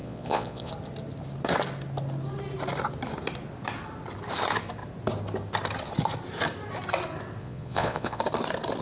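Cardboard earbud box being handled and opened: the tuck flap pulled open and the inner tray and accessories slid out, with rustling and scraping of card. Sharp clicks and taps, the loudest about half a second in and again about one and a half seconds in.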